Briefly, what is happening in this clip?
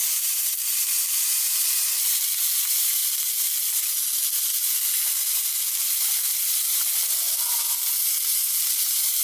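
Beef slices sizzling steadily on a small tabletop grill.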